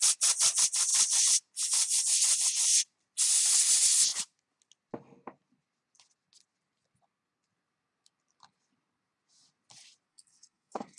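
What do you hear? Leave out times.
Dry, scratchy scrubbing of a brush pen against paper.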